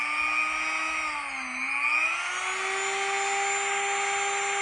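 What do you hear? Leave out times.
Dremel rotary tool on a flex-shaft extension, with a 1-inch cutoff wheel, cutting 1/8-inch smoked plexiglass.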